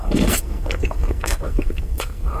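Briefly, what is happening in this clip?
Close-miked eating of a chocolate-coated cake dessert.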